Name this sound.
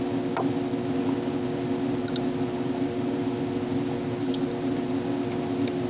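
computer mouse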